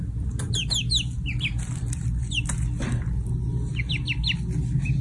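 Young chickens, about five weeks old, peeping in short falling chirps, often in quick runs of three or four. Light clicks and rustles from the birds scratching in pine shavings, over a steady low hum.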